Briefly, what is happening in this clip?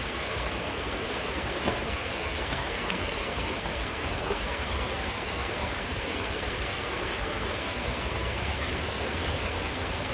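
Shallow creek water running steadily, with a few brief small splashes from a dog wading and swimming in it.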